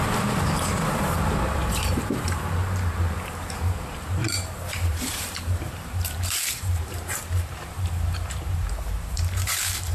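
A man eating, biting into a crisp fried kerupuk cracker: a few sharp crunches a couple of seconds apart, with softer chewing between, over a low steady hum.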